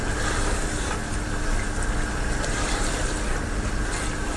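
Chicken and bitter gourd sizzling steadily as they fry in oil in a pan, stirred with a spoon.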